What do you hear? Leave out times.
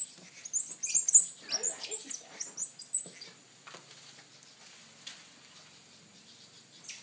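Squirrel monkeys squeaking and chirping in short, high-pitched glides.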